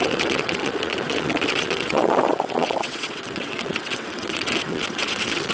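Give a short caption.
Wind rushing over the microphone and the rolling rattle of a mountain bike coasting fast downhill on asphalt.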